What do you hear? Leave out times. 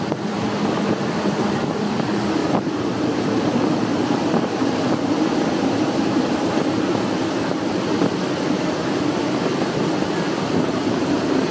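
Three Mercury 600 hp V12 Verado outboards running steadily at speed, with wind on the microphone and water rushing off the hull and wake.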